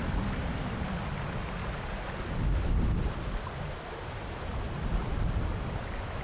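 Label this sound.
creek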